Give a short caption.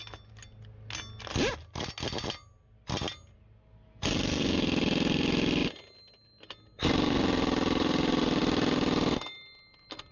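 Ingersoll Rand pneumatic impact wrench working the bolts on a truck's hydraulic pump: many short trigger pulls, several ending in a falling whine as it spins down.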